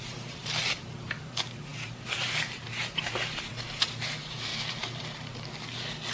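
Paper napkin crinkling and rustling as it is handled and pressed to the mouth, with a few sharp clicks among the rustles. A steady low hum runs underneath.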